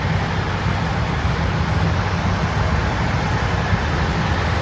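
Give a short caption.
Heavy farm machinery's diesel engine running steadily: a low, even rumble with a rushing noise over it.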